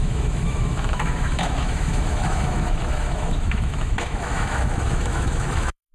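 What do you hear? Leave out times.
Skateboard wheels rolling over concrete and asphalt, with a few sharp clacks of the board hitting the ground, spread through the clip.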